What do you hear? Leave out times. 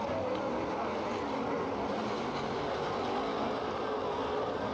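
A pack of V8-engined BriSCA F1 stock cars racing together, many engines revving at once with pitches shifting up and down.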